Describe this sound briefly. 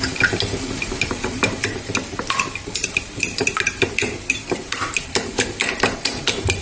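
Metal fork beating two raw eggs in a ceramic plate.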